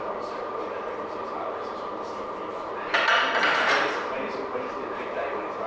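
Steady gym background din, broken about two and a half seconds in by a sudden loud metal clatter of weights lasting about a second.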